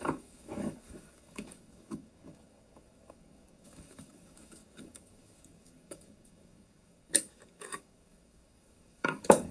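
Scattered clicks, taps and scrapes of a screwdriver and small metal and plastic parts as the end cover of a motorcycle radiator fan's electric motor is worked loose and lifted off, with two sharp clicks about seven seconds in and a quick run of clicks and knocks near the end.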